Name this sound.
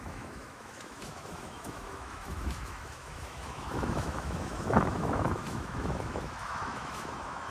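wind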